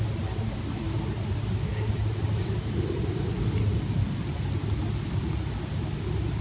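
Outdoor field ambience: a steady low rumble with a faint, high insect trill pulsing about three times a second.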